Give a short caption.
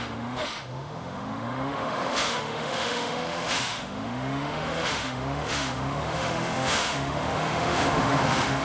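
Twin-turbo Ford Ranger pickup under hard acceleration, its rear tyres spinning and smoking in a burnout. The engine revs up and down again and again with sharp bursts in between.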